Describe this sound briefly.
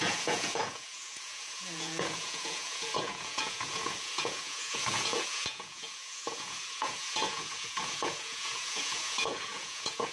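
Diced onions and tomatoes sizzling in hot oil in an aluminium pot, with a steady hiss. A slotted metal spoon stirs and scrapes against the pot, clicking many times.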